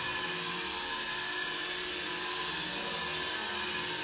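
A steady, loud whir of a small electric motor blowing air.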